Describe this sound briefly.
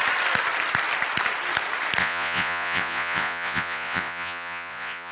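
Audience applauding, many hands clapping together.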